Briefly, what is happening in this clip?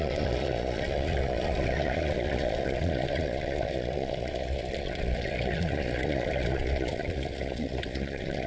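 Muffled underwater noise picked up by a submerged camera: a steady low rushing of moving water.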